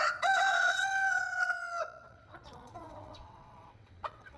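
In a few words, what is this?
chicken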